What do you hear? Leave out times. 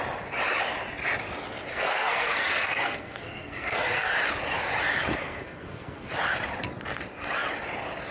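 HSP XSTR Pro electric RC buggy with a 4370KV brushless motor driving in short bursts, its whine rising and falling with the throttle, and the tyres scrabbling as they lose grip on slippery tarmac.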